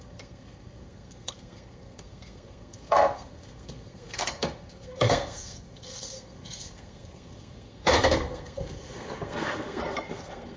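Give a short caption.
Kitchen utensils knocking and clattering against a nonstick wok and a ceramic plate as fried rice is emptied out onto the plate. There are a handful of separate sharp knocks.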